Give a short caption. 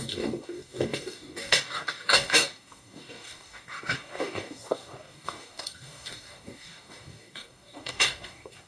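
Knives and forks scraping and clinking on plates while cutting steak, in scattered faint clicks.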